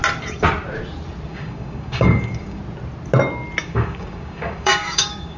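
A stainless-steel saucepan and a metal fork clink against a ceramic bowl as instant ramen is tipped out of the pan and served. There are about seven sharp clinks at uneven intervals, some ringing briefly.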